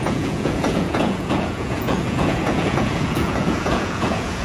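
Keihan electric train running, with its wheels clattering over rail joints in a rough, uneven rhythm over a steady rumble.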